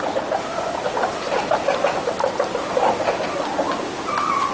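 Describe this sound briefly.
Guinea pigs rustling in loose hay and chewing it: a running patter of small, crisp clicks that come in clusters.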